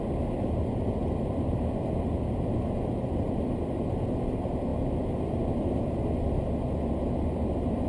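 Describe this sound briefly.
Steady low rumble of a car's engine and road noise inside the cabin, picked up by a dashcam microphone; the car is stopped and idling for much of it.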